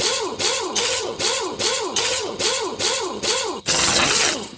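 Rhythmic mechanical strokes, about three a second, each with a squeal that rises and then falls in pitch over a scratchy hiss. A louder stretch of noise comes about four seconds in.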